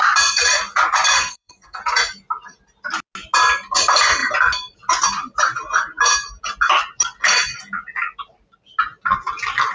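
Kitchen utensils and dishes clinking and clattering in irregular bursts, with quiet gaps between them.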